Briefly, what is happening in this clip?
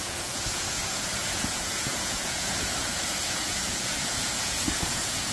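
Rushing creek water, a steady hiss that grows gradually louder.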